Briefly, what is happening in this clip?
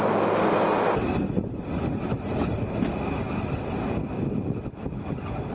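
Great Orme Tramway cable-hauled tramcar running on its rails.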